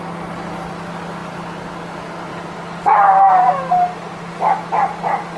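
Panasonic NN-ST557W inverter microwave oven running with a steady low hum while heating water, now working without its H97 error. About two and a half seconds in, an animal gives a loud, drawn-out call that falls in pitch, followed by four short calls.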